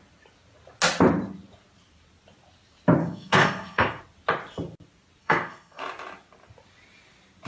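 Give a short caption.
A man gulping cooking oil straight from a large jar: a string of sharp, loud gulps at uneven intervals.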